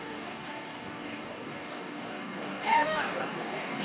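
Street traffic noise with a steady low hum. About three seconds in, a brief loud shouted voice breaks in.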